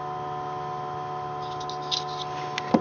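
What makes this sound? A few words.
dog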